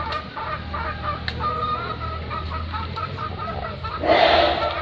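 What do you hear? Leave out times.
Caged lories, a black-capped lory and an ornate lorikeet, calling with thin gliding whistles and chattering notes.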